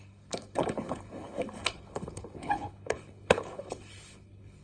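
Handling noise from a phone being picked up and propped into place: a run of irregular knocks, taps and rubbing, the sharpest knock about three and a half seconds in, over a steady low hum.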